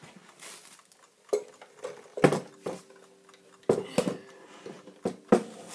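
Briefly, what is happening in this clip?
1929 Waterbury pendulum clock ticking steadily.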